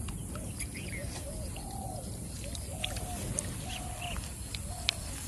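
Birds calling: a run of short, low, repeated calls, about two a second, with a few higher chirps above them. A brief low rush at the very start.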